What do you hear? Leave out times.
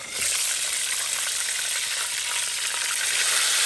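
Food frying in hot oil, a steady sizzle.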